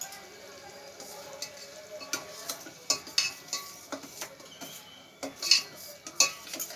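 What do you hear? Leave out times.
A metal ladle stirs dal in a stainless steel pot, scraping and clinking against the pot's sides and bottom.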